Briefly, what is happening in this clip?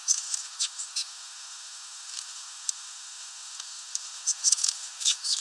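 Great tits pecking and hammering at seeds on a feeder tray: irregular clusters of sharp taps and clicks.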